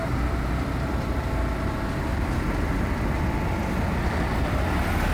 Soundscapes > Urban
Bus leaving 21
Where: Hervanta keskus What: Sound of a bus leaving bus stop Where: At a bus stop in the evening in a calm weather Method: Iphone 15 pro max voice recorder Purpose: Binary classification of sounds in an audio clip
bus, bus-stop, traffic